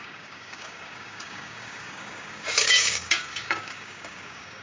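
Hard objects clinking: a cluster of sharp, ringing clinks about three seconds in, then two lighter clicks, over steady background noise.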